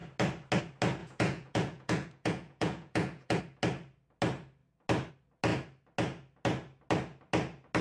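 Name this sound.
hammer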